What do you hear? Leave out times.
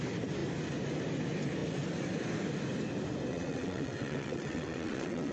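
Freight train of high-sided open wagons rolling past close by: a steady, loud rumble of steel wheels on the rails that keeps up without a break.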